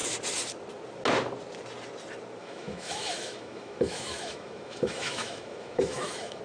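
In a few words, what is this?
blade sharpening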